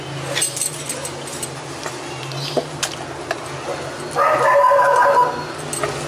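A dog in the background gives a drawn-out bark about a second long, about four and a half seconds in, and a short rising yelp near the end. Before that come only a few light clicks of a wooden spatula in the pan over a faint steady hum.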